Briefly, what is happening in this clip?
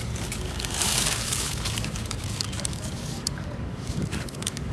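Tissue wrapping paper crinkling and rustling inside a cardboard shoe box as a sneaker is lifted out. It comes in three bursts.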